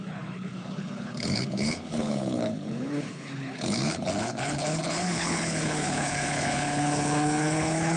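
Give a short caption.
A car doing a burnout: the engine revs up and down a few times.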